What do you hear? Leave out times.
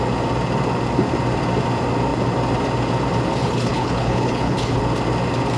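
Film projector running: a steady mechanical whir with a constant hum and scattered faint crackles.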